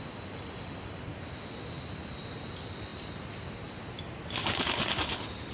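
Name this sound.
pigeon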